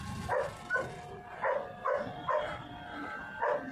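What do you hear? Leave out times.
A dog barking repeatedly, in short separate barks that often come in pairs.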